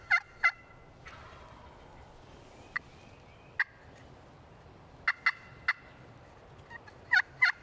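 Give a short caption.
Turkey yelping.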